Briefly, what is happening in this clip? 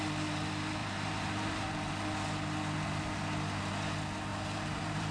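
John Deere tractor's diesel engine running steadily under load as it drives a New Holland FP230 pull-type forage harvester picking up and chopping a windrow of hay, the chopper's whir laid over the engine note. It gets gradually louder as the rig draws near.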